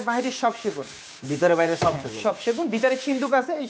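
A cloth rubbed over the polished surface of a carved teak wardrobe, giving a continuous run of squeaky rubbing tones that waver up and down in pitch.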